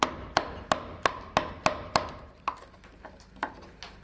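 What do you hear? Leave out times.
Round wooden carver's mallet striking a carving gouge into a wooden log.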